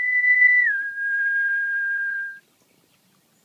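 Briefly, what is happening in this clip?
A person whistling to a pet peacock to get it to call.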